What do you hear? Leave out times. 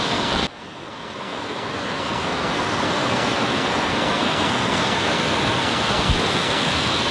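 Whitewater rapid rushing in a steady loud wash of water.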